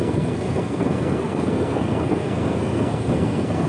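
Steady rush of wind and road noise from a moving motorcycle, with no distinct engine tone standing out.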